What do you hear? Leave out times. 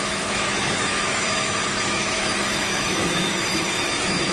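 Sawmill saw cutting lengthwise through a log as the carriage feeds it: a steady sawing hiss over a constant machine hum.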